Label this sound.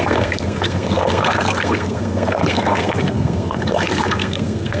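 crow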